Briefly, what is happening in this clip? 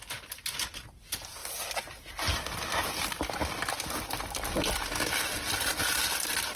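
Plastic packaging of a diamond painting kit crinkling and rustling as it is handled, quietly and in fits and starts.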